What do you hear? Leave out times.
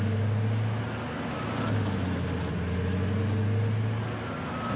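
Drum wood chipper driven by a Scania DC16 V8 diesel, running hard while chipping a large log.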